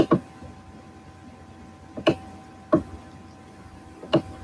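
Computer mouse clicking: a quick double click at the start, then three single clicks spread over the next few seconds.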